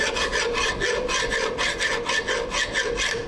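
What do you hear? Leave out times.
Flat hand file rasping over the teeth of a machined metal sector gear held in a vise, in quick, even back-and-forth strokes, shaping the gear teeth.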